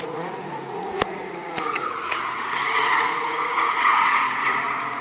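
Car engine on a race track with its note dropping as it comes off the throttle, then tyres skidding, loudest about four seconds in and fading.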